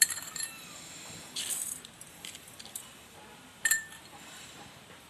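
Small glass jar clinking as it is handled: sharp clinks near the start and about three and a half seconds in, the later one ringing briefly, with a short rustle about one and a half seconds in as MSG crystals are shaken out.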